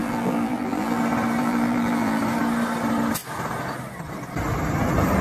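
Heil front-loader garbage truck running with a steady hum while its front arms lift a container over the cab and tip trash into the hopper. The sound cuts off abruptly about three and a half seconds in, then a lower, quieter engine rumble builds near the end.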